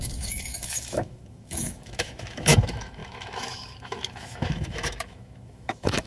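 Close handling noises inside a car: jangling rattles and sharp clicks that come and go irregularly, the loudest about two and a half seconds in, over a low steady hum.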